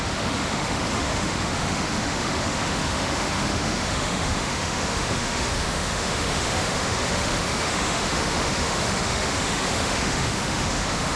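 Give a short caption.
Whitewater rapids of a fast mountain river rushing over boulders: a steady, loud rushing noise.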